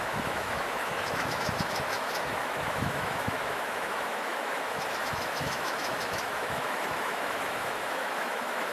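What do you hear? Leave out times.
Steady rush of a creek running high after heavy rain.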